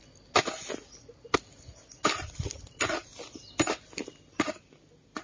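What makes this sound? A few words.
pouring water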